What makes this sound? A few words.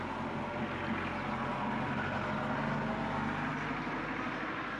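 vehicle engine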